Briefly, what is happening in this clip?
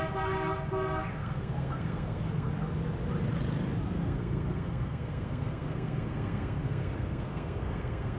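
Steady street traffic, mostly motorbikes and scooters passing.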